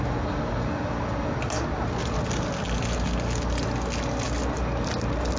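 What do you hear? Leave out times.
Metal spatulas clacking and scraping on the frozen steel plate of an iron-plate rolled ice cream maker.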